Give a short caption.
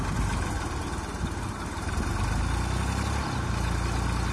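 Diesel tractor engines working as a Massey Ferguson tractor tows a Mahindra 475 DI out of deep mud.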